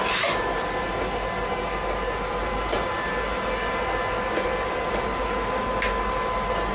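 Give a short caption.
Scattered clicks and clinks of hand tools on engine parts.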